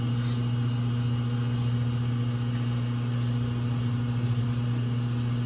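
Steady low hum of a motor or electrical appliance, unchanging in pitch.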